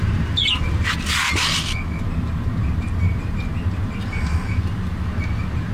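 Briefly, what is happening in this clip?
Budgerigars giving a few short chirps, over a steady low hum.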